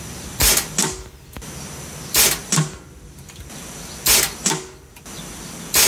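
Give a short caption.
Air Arms XTi-50 pre-charged pneumatic air rifle firing .177 pellets.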